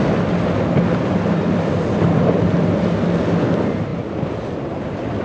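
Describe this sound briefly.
Outboard engines of a center-console boat running at speed through choppy water, a steady drone under the splash of its wake and surf, with wind buffeting the microphone.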